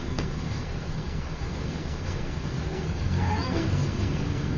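Damp paintbrush rubbing and dabbing on watercolour paper, over a low steady hum. A short faint high cry comes about three and a half seconds in.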